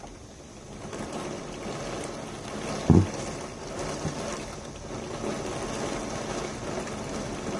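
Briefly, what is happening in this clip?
Storm wind gusts and heavy wind-driven rain beating on a window, the noise swelling and easing in waves.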